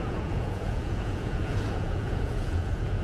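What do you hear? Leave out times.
Steady city street ambience: a constant low rumble under an even hiss, with no distinct events.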